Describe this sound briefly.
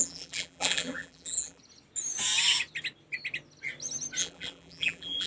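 Hill blue flycatcher singing.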